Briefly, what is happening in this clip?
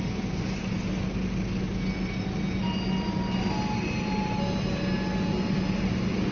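Ambarawa Ekspres passenger train rolling slowly through the station, its rumble and a steady low hum growing louder as the cars move past.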